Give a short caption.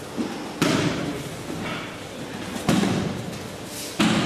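Children landing on aikido mats during rolls and breakfalls: a light thud.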